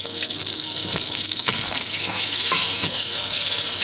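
Butter sizzling as it melts in a hot wok, stirred with a wooden spatula that gives a few light scrapes and knocks against the pan. The sizzle grows louder about halfway through.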